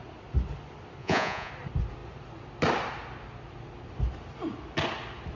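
Pitched baseballs smacking into a catcher's leather mitt three times, each a sharp pop with a decaying echo, and each preceded by a dull low thud about two-thirds of a second earlier.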